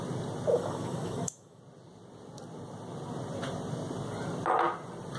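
Steady kitchen hiss that breaks off sharply about a second in and builds back, with a few light clicks and a louder clatter of metal pots near the end.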